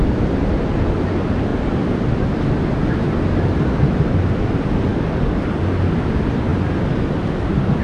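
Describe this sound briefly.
Ocean surf breaking on the beach with wind rushing over the microphone, a steady wash of noise.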